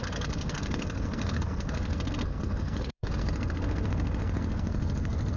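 1920s Harley-Davidson motorcycle engine in a homebuilt airplane, running hard and turning the propeller: a loud, rapid stream of firing pulses over a deep drone. The sound drops out for an instant about two and a half seconds in, then carries on the same.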